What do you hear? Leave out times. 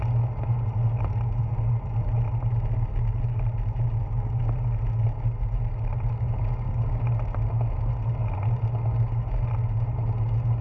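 Riding noise picked up by a handlebar-mounted GoPro Hero 4 on a moving bicycle: wind on the camera and the tyres rolling over asphalt, heard as a steady, loud low rumble with an even hiss above it.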